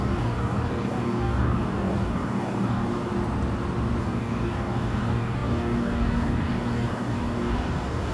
University, Windsor, ON, Canada - Under Ambassador Bridge
Transport sounds from underneath Windsor's Ambassador Bridge.
24 October 2015